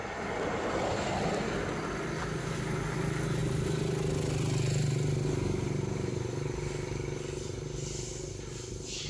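A motor vehicle passing by. Its steady engine hum swells to a peak about halfway through, then fades.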